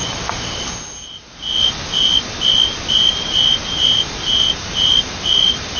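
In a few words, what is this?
insect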